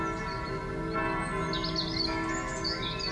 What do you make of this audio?
Soundscapes > Urban
Many bells - church - wedding
Many bells from a little church in France.